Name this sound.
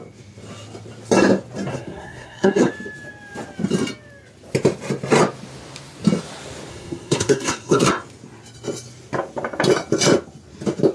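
bricks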